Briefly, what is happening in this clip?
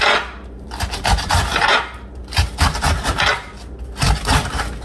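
Knife slicing through a head of green cabbage on a cutting board: crunching cuts in uneven bursts, about seven groups of strokes with short pauses between.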